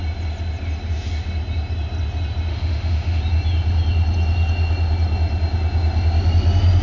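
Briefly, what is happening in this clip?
Diesel locomotive approaching from a distance.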